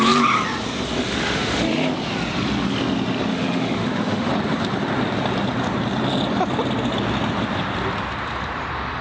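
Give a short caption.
Pickup truck doing donuts: the engine revs up and down over and over while the tires squeal and skid on the pavement.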